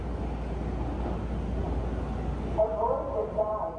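Steady rumbling noise of the subway, with a voice speaking briefly near the end.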